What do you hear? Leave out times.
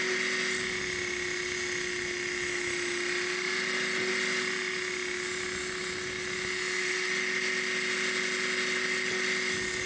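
Work Sharp Ken Onion Elite belt sharpener's motor running with a steady whine while a kitchen knife is drawn across the abrasive belt in repeated passes.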